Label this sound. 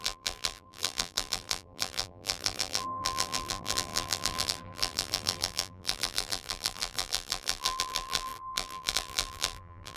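typewriter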